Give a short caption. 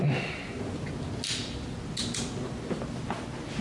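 Hand wire crimper-stripper worked on a jumper wire.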